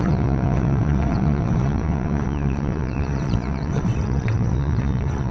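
Footsteps of someone walking outdoors, over a steady low rumble, with faint short bird chirps and a few scattered clicks.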